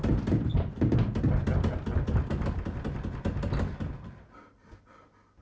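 A door rattled and knocked in a fast clatter of sharp knocks, several a second, for about four seconds. Then it dies away, leaving a faint repeating tone.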